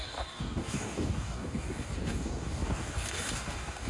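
Wind buffeting the microphone outdoors: a low, uneven rumble with irregular gusts.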